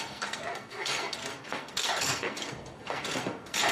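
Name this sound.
tools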